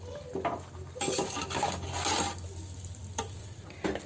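Metal ladle stirring and scraping a thick, ghee-soaked mix of roasted mung-bean flour against the sides and bottom of an aluminium pot in a series of irregular strokes, with a light sizzle from the hot ghee.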